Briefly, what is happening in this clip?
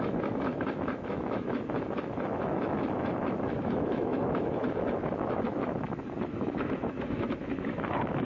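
Summer toboggan sled running fast down a stainless-steel trough track: a steady rolling rumble with a rapid, even clatter.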